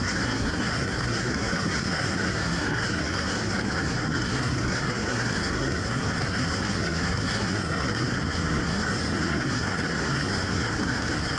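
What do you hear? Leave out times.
Steady wind rush and road noise of a motorcycle travelling at road speed, heard from a camera mounted on the moving bike, with the engine running underneath at an even pace.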